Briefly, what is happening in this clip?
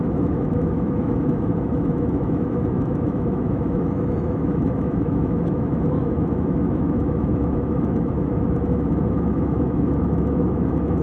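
Jet airliner cabin noise at cruise altitude, heard from inside the cabin: a steady, even rush of engine and airflow sound with a faint hum running through it.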